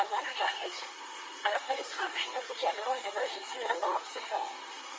W Bank Rd, Belfast, UK - Stenaline Ferry – Belfast to Cairnryan – Pandemic Intercom
Recorded with a Sound Devices MixPre-3 and a pair of DPA 4060s.
12 June, ~11:00